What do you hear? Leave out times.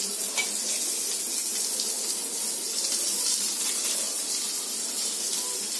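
Paneer and vegetable skewers sizzling on a hot flat pan over a gas burner: a steady hiss, with a few light clicks as the skewers are turned.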